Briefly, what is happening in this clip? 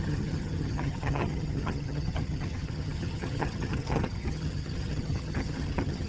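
Mountain bike riding fast down a stony dirt singletrack: a steady low rumble of tyres on dirt and wind on the microphone, with frequent short rattles and knocks from the bike jolting over stones.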